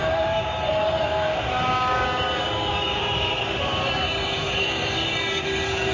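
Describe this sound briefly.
Many horns sound together in overlapping held blasts at different pitches, over the steady din of a large crowd celebrating in the street.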